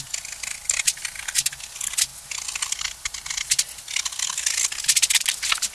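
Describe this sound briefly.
Thin metal spatula scraping and picking dampened, stuck pastedown paper off the cloth turn-ins of a book cover board: scattered short scrapes and ticks with quiet gaps between, during the removal of stubborn paper remnants before the case is rebuilt.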